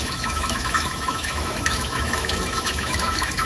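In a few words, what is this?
draining liquid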